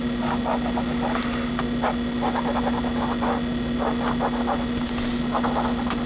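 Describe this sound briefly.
A vintage Sheaffer Fineline fountain pen's medium nib scratching across paper in short, irregular strokes as words are handwritten. A steady low hum runs underneath.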